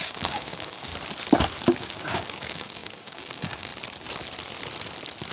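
Crunching and rustling of someone moving about on wet ground and handling things, with two hard knocks about one and a half seconds in, over a steady hiss.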